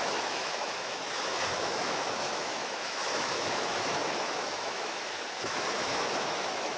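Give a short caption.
Cessna Citation CJ1's twin Williams FJ44 turbofans at takeoff power, heard from well down the runway as a rushing roar with a steady high whine on top, wavering in level.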